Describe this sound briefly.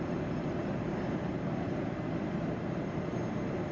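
GE E42C (TRA E200-class) electric locomotive standing with its equipment running: a steady hum and whir of blowers with a fixed whine.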